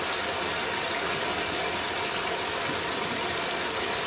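Prawn curry in a pot on a full gas flame, bubbling and sizzling in a steady hiss as its liquid cooks off.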